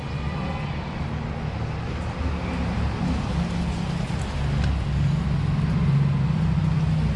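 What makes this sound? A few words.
outdoor rumble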